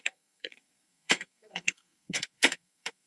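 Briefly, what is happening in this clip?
Typing on a computer keyboard: about a dozen separate keystrokes, slow and unevenly spaced.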